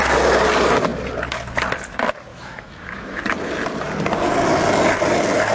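Skateboard wheels rolling over asphalt, with a few sharp clacks of the board about one and a half seconds in, then rolling again.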